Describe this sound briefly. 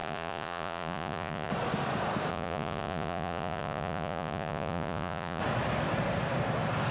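Large football stadium crowd making a steady din.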